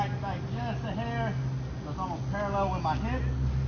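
Speech only: a man's voice talking, too faint and unclear for the words to be made out, over a steady low hum.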